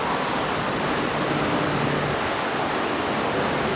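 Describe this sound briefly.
Flowing river water rushing steadily, an even hiss with no distinct bird calls over it.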